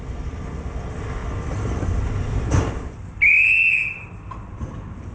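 A railway guard's hand whistle blown once, a single shrill high note of just under a second, giving the signal for the train to depart. A short knock comes just before it, over a low steady background.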